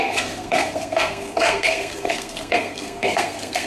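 Stirring a thick chermoula marinade, with olives just added, in a plastic mixing bowl. It is a series of short scraping strokes against the bowl at about two a second.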